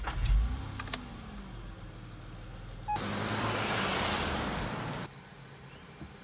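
A car's engine rumbling low, with a couple of clicks in the first second or so. A car then drives past close by with about two seconds of rushing tyre and road noise, which cuts off suddenly to a faint low hum.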